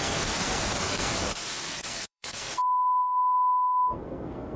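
Television static hiss that cuts out briefly, then a steady high test-tone beep for about a second and a half, followed by a low rumbling noise.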